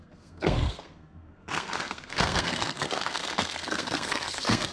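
A single thump a little under a second in, then, from about two seconds in, a plastic Funyuns snack-chip bag crinkling and crackling as it is handled and pulled open.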